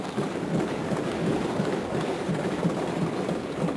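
Many members of a parliamentary chamber applauding together: a dense, steady patter of many hands that eases slightly near the end.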